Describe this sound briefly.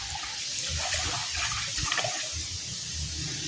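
Shallow muddy water splashing and trickling as a person wades and scoops with a hand net and a small bucket.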